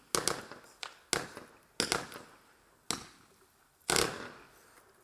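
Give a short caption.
A 200-gram consumer firework cake (Sunwing SW-C2086 Shooting Range) firing its tubes in sequence.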